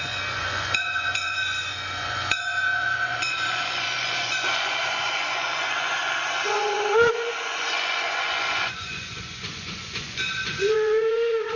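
Two-foot gauge steam locomotive blowing off a steady hiss of steam, with a short steam whistle blast rising in pitch about six and a half seconds in. After a break, a second steam whistle sounds near the end, rising briefly and then held.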